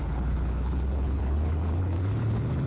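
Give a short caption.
Engines of off-road vehicles revving hard on a sand dune hill climb, loud throughout, the pitch climbing and dropping again and again as the throttle is opened and eased.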